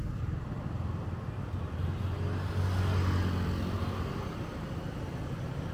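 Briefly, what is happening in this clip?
Street traffic noise: motorbike and car engines running steadily.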